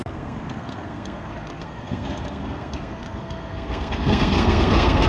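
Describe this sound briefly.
Electric trams running on street rails among car traffic, with the steady noise of wheels and motors.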